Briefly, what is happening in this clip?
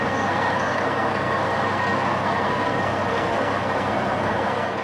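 Heavy truck engine running steadily.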